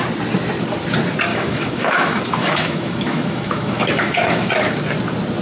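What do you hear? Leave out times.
Coonhound's toenails clicking faintly on a hardwood floor in a few slow, irregular steps.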